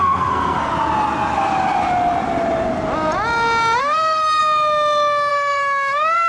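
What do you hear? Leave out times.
Fire truck sirens passing at close range. First come quick rising-and-falling sweeps.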